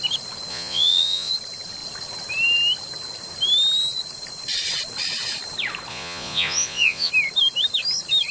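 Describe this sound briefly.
Forest birdsong.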